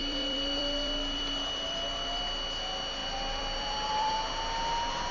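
Electric whine of a subway train's motors rising slowly and steadily in pitch, with a steady high tone alongside.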